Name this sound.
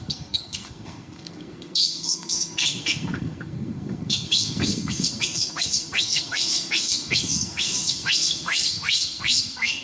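monkey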